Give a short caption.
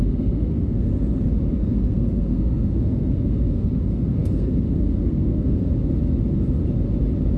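Steady low rumble of an Airbus A320neo's engines and rushing air, heard inside the cabin during the climb after takeoff.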